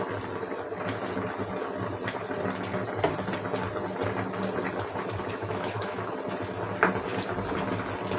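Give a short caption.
Pot of meat stock boiling on a hob: a steady bubbling.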